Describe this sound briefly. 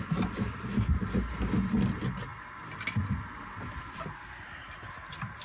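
Tools and metal parts knocking and clunking as the raw water strainer of a PCM marine engine is opened to drain it, with water running out.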